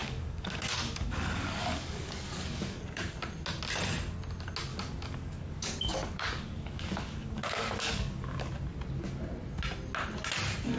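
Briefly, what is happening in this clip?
Plastic snap clips of a Lenovo ThinkPad E470 screen bezel popping loose as the bezel is pulled away from the lid by hand: an irregular run of sharp plastic clicks and snaps, with some rubbing of plastic between them.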